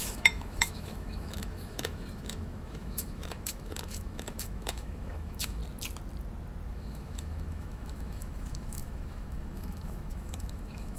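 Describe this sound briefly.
A person chewing and biting into braised pork spare ribs, with scattered short sharp clicks throughout.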